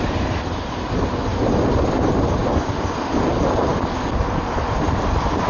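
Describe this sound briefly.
Traffic noise of cars driving past on a town road, with wind rumbling and buffeting on the microphone.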